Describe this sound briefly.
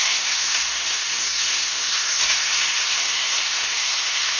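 Ground beef and onion frying in grapeseed oil in a stainless steel skillet over medium-high heat.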